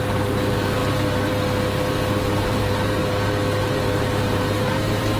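Tractor engine running under load with a front-mounted mower cutting grass, heard close to the mower, with a steady whine over the drone.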